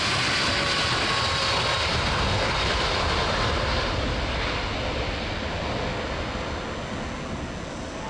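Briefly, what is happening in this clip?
Boeing 787-8 jet engines at takeoff thrust, a rumble with a falling whine, as the airliner lifts off and climbs away.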